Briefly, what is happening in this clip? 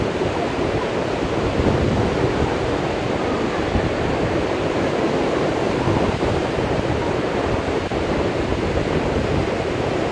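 Ocean surf breaking on a sandy beach, a steady wash of waves.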